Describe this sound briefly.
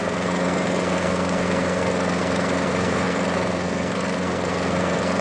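Walk-behind lawn mower's single-cylinder engine running steadily at about 2,700 rpm, with no change in speed.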